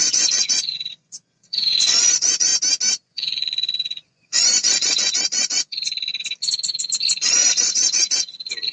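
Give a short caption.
Recorded female prinia (perenjak) lure call, used to draw in males.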